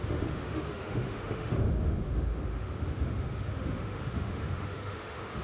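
Heavy rain falling steadily, with a long low rumble of thunder that swells about one and a half seconds in and rolls on.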